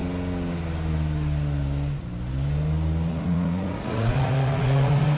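Off-road 4x4's engine revving under load as it climbs a muddy track, the revs dipping twice and building again, then held high and steady for the last couple of seconds.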